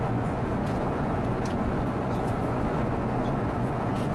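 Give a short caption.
Steady cabin noise of an Airbus A350-900 in flight: an even rushing of airflow and engines, with a few faint light clicks.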